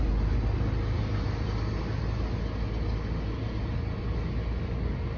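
Steady low mechanical rumble with a faint hum, easing off slightly over the seconds.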